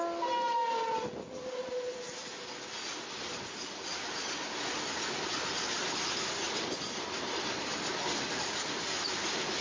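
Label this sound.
freight train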